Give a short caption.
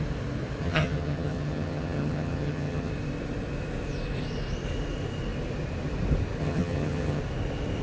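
New York City subway car heard from inside: a steady low rumble and hum.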